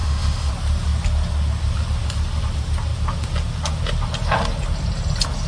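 Eating with chopsticks and a spoon: scattered light clicks and taps of the utensils, over a steady low rumble.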